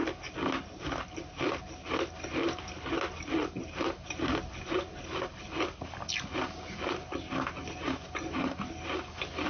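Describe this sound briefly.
Close-up chewing of a mouthful of baked edible clay.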